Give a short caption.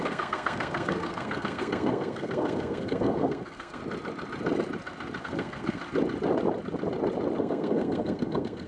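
Single-cylinder diesel engine of a two-wheel walking tractor running under load while plowing wet paddy mud, a steady rapid knocking chug.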